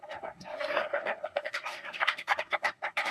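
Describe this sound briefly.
Kittens at play on a rug: paws scrabbling and claws scratching.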